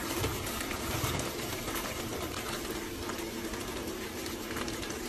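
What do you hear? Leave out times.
Top-loading washing machine filling: water pours from the dispenser into the tub in a steady rush, with a faint steady hum.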